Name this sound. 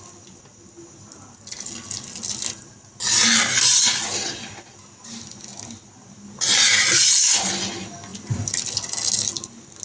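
ladle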